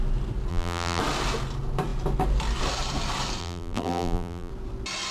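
Freshly roasted coffee beans rattling and scraping against metal as they are handled in a perforated stainless steel colander, a clatter of many small clicks. A little past four and a half seconds in it gives way suddenly to a steady hiss.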